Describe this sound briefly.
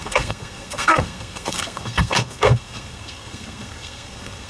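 Handling sounds from making thin pancakes on an electric crepe pan.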